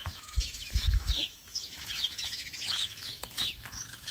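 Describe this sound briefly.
Small birds chirping in many short, quick calls, faint against the open air.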